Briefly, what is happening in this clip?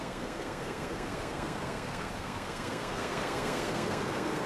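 Ocean surf.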